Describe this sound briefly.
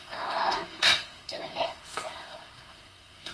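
A girl talking in short stretches, with a few sharp clicks in between.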